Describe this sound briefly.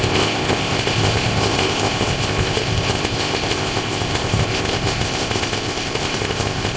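Stick-welding arc burning an eighth-inch 7018 rod at 95 amps from an Everlast PowerArc 200ST inverter welder: a steady, even crackling sizzle as the bead is laid. It is a smooth-running arc, set plenty hot for the rod.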